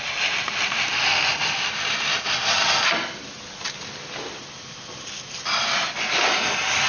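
Freshly sharpened old chisel paring curled shavings off a brace on a wooden guitar top: a dry scraping shave in two long passes, the first ending with a small click.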